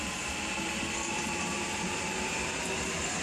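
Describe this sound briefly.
Korail Line 1 electric multiple unit passing close by as it gathers speed, its traction motor whine gliding up in pitch.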